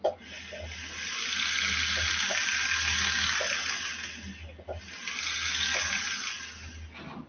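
Flex-shaft rotary tool with a blue abrasive wheel running against a small metal fitting: a steady high whine over a grinding hiss, in two runs with a short break about four and a half seconds in. The wheel is taking most of the patina off the metal.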